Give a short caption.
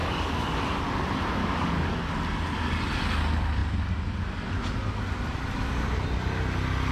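Busy street traffic: vehicle engines running and passing in a steady low rumble and hiss.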